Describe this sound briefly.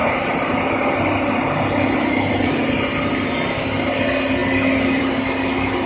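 Haas VF4 CNC vertical machining center running a milling program: the spindle turning and flood coolant spraying give a steady mechanical whir with a high hiss.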